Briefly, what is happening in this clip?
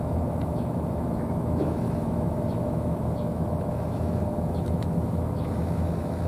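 Steady low engine drone running without change, with faint scattered clicks of cats chewing dry food.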